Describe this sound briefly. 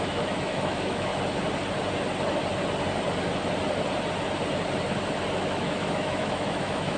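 Steady running noise of a cooling tower.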